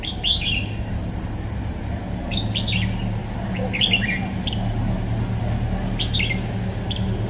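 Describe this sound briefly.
Red-whiskered bulbuls calling: a string of short, sharp chirps.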